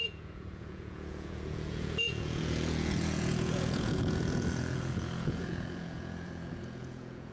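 Small moped engine passing close by, getting louder to a peak around the middle and then fading as it rides away. Two short high beeps sound near the start, about two seconds apart.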